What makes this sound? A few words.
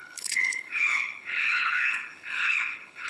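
monkey; wolf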